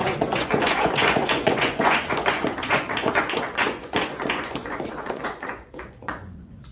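Audience applauding, the clapping thinning out and dying away about six or six and a half seconds in, with a last stray clap or two.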